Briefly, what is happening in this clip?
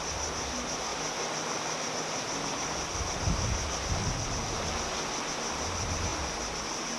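Wind buffeting the microphone as a low rumble.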